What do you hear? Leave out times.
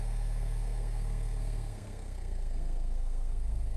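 Car engine revved by foot on the accelerator: a string of quick blips rising and falling in pitch, three of them higher and longer.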